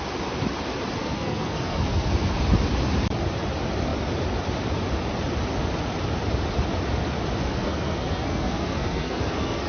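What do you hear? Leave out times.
Floodwater rushing across a road and pouring over its edge in a steady, loud roar of water, with rain.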